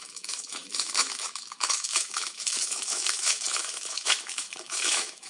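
The plastic wrapper of a Little Debbie Swiss Roll crinkles and tears as it is pulled open by hand: a dense, uneven run of sharp crackles that gets louder after about a second.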